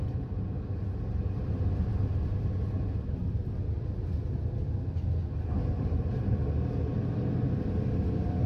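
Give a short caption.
Mercedes-Benz Citaro bus running on the road, heard from inside the saloon: a steady diesel engine and ZF Ecomat automatic driveline rumble with road noise.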